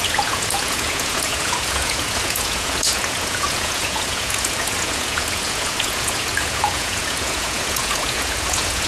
During a long and sad rain, I'm a refugee inside an old wash-house. The Drouette river is flowing quietly. White Wagtail are shouting, quickly a Common Kingfisher is flying.